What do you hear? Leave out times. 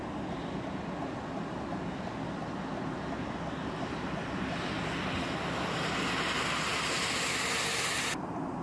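Heavy vehicles on a snow-covered road.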